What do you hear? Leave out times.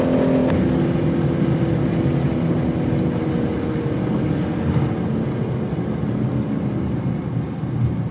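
BMW G80 M3's twin-turbo straight-six, with the Fi Exhaust valvetronic catback's valves open, heard from inside the cabin under two hard accelerations: the engine note climbs, falls sharply at each quick upshift and climbs again, and each run ends with a sudden drop as the throttle closes. Between and after the pulls the engine runs on steadily at lower revs.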